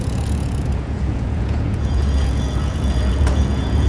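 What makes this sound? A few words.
ambience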